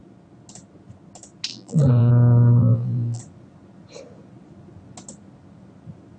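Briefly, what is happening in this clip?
Computer mouse clicking repeatedly at an irregular pace.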